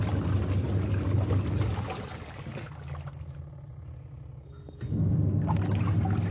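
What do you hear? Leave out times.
innoQ semi-automatic washing machine running its wash: the motor hums while the pulsator churns water in the tub. The hum drops away and comes back a few times.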